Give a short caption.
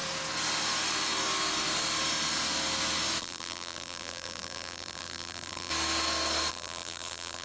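Esky King electric radio-controlled helicopter hovering: a steady whine of motor, gears and main rotor with many tones at once.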